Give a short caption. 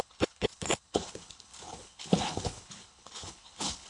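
Shoes being handled and put away.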